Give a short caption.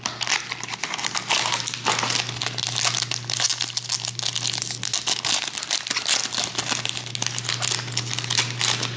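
Foil trading-card pack wrapper being torn open and crinkled in many short crackles, with the cards inside being handled. A low steady hum runs underneath.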